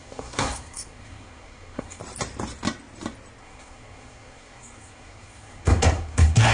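Aluminium pressure cooker lid being unlocked and lifted off: sharp metal clicks and clinks, then a louder clatter of several knocks about five and a half seconds in.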